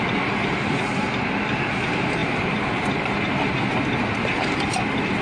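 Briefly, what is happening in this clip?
Freight train of autorack cars rolling steadily past a grade crossing, a continuous rumble and clatter of wheels on rail heard from inside a car.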